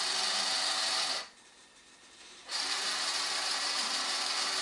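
Drum sail winch of a Hurricane 1000 RC yacht running, reeling the winch line along the deck with a steady geared-motor whine. It stops about a second in, pauses for about a second, then runs again.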